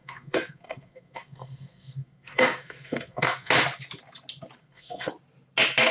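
Plastic shrink wrap crinkling and tearing as a sealed trading-card box is unwrapped, in irregular sharp crackles that are loudest about two and a half and three and a half seconds in and in a quick cluster near the end.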